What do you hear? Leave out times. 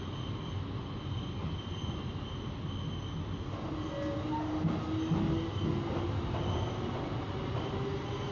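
Electric commuter train running on the rails.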